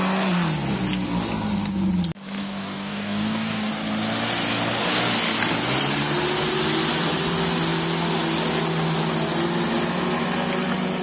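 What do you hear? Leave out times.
Off-road 4x4 engines, a Suzuki Vitara among them, labouring and revving in low gear through deep mud, the engine pitch rising and falling as the throttle is worked. The sound comes in several clips that break off suddenly.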